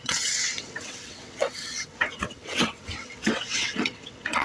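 A paperback book being handled and opened: a soft rustle of paper near the start, then scattered light clicks and ticks as the pages are leafed through.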